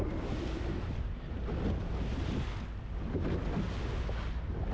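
Wind buffeting the microphone over the rush and splash of waves against the hull of a moving boat.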